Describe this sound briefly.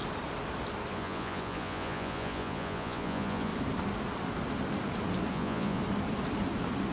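Steady rain falling.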